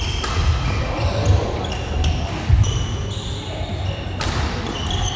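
Badminton doubles rally: several sharp racket strikes on the shuttlecock about a second apart, with rubber-soled shoes squeaking and feet thudding on the wooden court floor.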